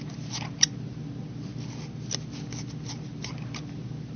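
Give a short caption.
Haircut scissors snipping close to a binaural microphone: crisp snips in irregular clusters, over a steady low hum.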